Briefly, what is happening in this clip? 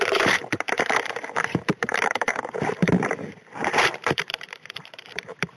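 Gravel and small rocks being sucked into the steel nozzle of an M625 hand suction dredge, heard underwater: a dense rattling clatter of stones knocking against the nozzle over a rushing flow. Two long busy stretches, the first cut off abruptly, with sparser knocking between.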